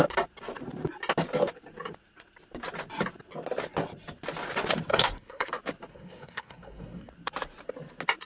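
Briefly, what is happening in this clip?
A screwdriver backing screws out of a plastic LCD TV back cover, with irregular small clicks, knocks and rustles as screws and plastic parts are handled.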